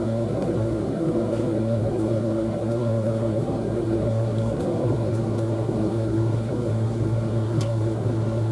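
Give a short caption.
A steady low mechanical hum made of several steady tones, like an engine or machine running without change.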